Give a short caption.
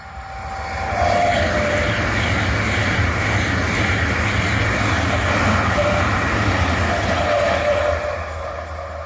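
ICE high-speed train passing through at speed.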